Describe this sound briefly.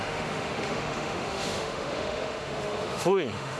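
Small motorcycle engine running while riding in traffic, its pitch climbing several times as it accelerates and falling as it eases off, over steady wind and road noise.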